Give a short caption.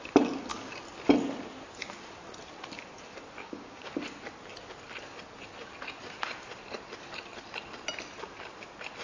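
People eating: a metal spoon clinking and scraping on a plate, with soft chewing in between.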